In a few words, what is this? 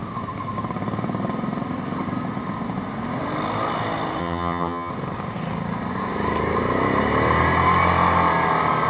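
ATV engine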